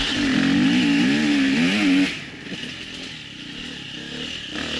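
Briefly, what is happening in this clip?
Husqvarna enduro motorcycle engine ridden hard, its pitch wavering up and down with constant throttle work.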